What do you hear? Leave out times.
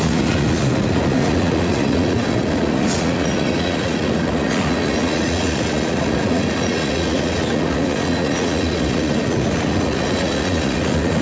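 Freight train tank cars rolling past close by at speed: a steady, loud rumble of steel wheels on the rails, with scattered sharp clicks.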